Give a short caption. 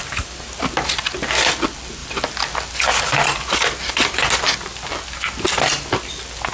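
Aluminium foil crinkling in many quick, irregular crackles as hands dig through food wrapped in it.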